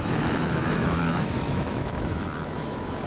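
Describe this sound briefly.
KTM 250SX two-stroke dirt bike engine riding a motocross track, its pitch rising and falling sharply several times as the rider works the throttle close by.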